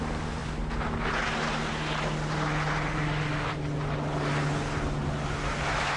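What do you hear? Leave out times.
Skis scraping and carving across packed snow in repeated hissing surges, one per turn, over steady wind rush on the microphone.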